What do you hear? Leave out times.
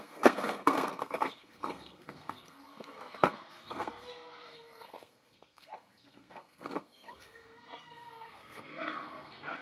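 Chicken clucking in a run of short, bending calls.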